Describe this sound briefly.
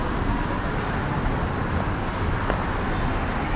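Town street ambience: a steady low rumble of road traffic.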